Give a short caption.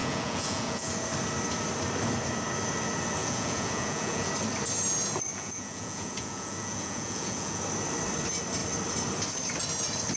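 Automated engine-valve inspection machines running.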